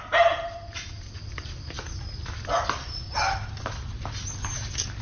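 A dog barking a few short times, over a steady low rumble.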